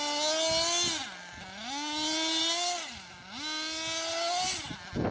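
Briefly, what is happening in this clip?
Nitro RC truggy's small glow-fuel engine revving up and down as it is driven on loose sand.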